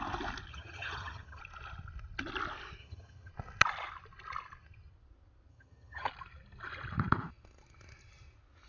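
Shallow river water sloshing and splashing as a person wades in and moves his hands through it, in several separate bursts. There is a single sharp click about halfway through.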